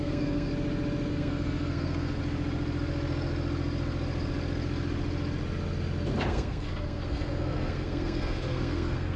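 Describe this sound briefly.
Compact tractor engine running steadily while it drives with a load of brush in its front loader bucket.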